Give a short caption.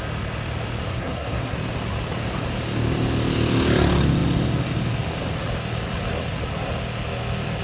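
Motorcycle engine running steadily on the move, with a steady low rumble of wind on the microphone.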